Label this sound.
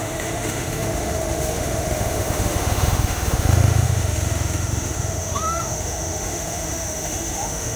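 chainsaw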